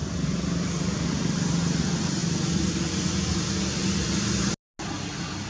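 Steady background noise of road traffic with a low engine hum. The sound cuts out completely for a moment about four and a half seconds in.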